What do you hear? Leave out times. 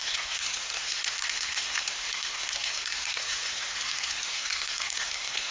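Woodworm larvae gnawing inside a piece of wood, picked up close by a microphone and amplified: a dense, irregular crackle of tiny high clicks over a soft hiss.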